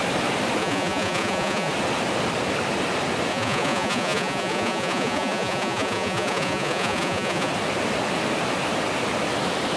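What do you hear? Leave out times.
Fast-flowing brown floodwater in a swollen river, rushing and churning over rapids in a steady, unbroken noise.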